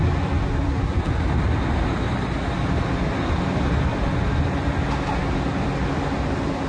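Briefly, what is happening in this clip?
Steady machinery noise of a drilling rig at work, engines and drive motors running with a constant low hum and a heavy rumble underneath.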